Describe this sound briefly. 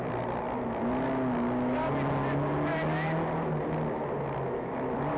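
A Fiat 126p's air-cooled two-cylinder engine driven hard on a gravel rally stage, heard from inside the car. The engine note climbs and drops again and again with throttle and gear, over scattered short clicks and rattles.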